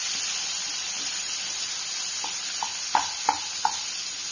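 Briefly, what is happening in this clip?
Oil sizzling steadily in a pan as chopped tomatoes and onions are sautéed and stirred with a wooden spatula.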